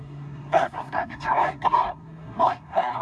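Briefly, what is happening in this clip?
Talking with indistinct words over the steady low hum of a motor vehicle engine running.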